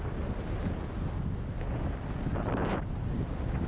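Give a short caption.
Mountain bike ridden fast downhill over a dry dirt track. Loud, steady wind rush on the camera's microphone, broken by frequent short knocks and rattles from the bike over rough ground.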